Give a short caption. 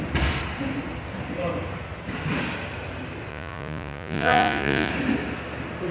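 Grappling on gym mats: a few sharp thuds of bodies hitting the mat.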